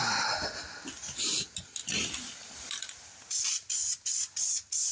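Aerosol spray-paint can hissing: one longer spray at the start, then from a little past halfway a run of short spurts, about three a second.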